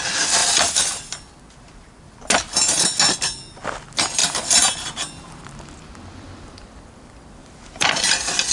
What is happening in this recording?
Sound effects > Human sounds and actions
un rastrillo en la tierra - a rake moving land
garden, work, tool